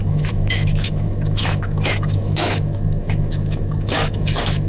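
Soaked tamarind pulp being squeezed and mashed by hand in a steel mesh strainer: irregular soft wet squelches and clicks, over a faint steady low hum.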